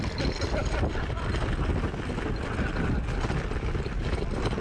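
Loud, steady rumbling and rattling on a bike-mounted camera's microphone as a loaded touring bicycle is wheeled over paving stones. Voices of people on a busy pedestrian street sound underneath.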